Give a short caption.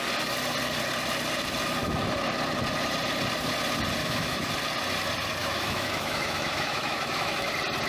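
The petrol engine of a swing-blade portable sawmill running steadily.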